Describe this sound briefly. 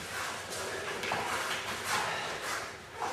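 Sparring footwork on foam mats: a run of quick scuffs and thuds from feet sliding and landing, with a few sharper knocks of contact between the fighters.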